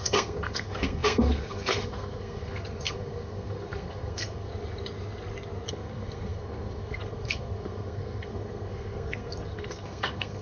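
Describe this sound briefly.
A person eating noodles with a fork from a ceramic bowl: quiet chewing and scattered clinks and scrapes of the fork against the bowl.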